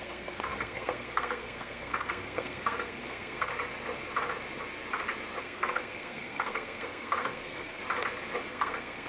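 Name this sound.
baby swing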